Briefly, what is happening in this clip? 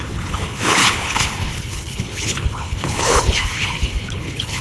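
Irregular splashes and sloshing of shallow water as a fishing net is hauled in by hand.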